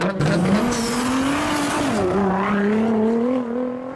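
Car engine and exhaust running loudly, the pitch climbing over the first second and a half, dropping about two seconds in, then slowly rising again before fading near the end.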